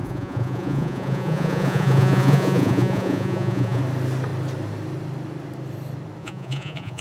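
A motor vehicle passing by: engine hum and road noise swell to a peak about two and a half seconds in and fade away. A few light clicks follow near the end.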